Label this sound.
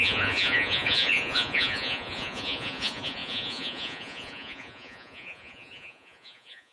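bird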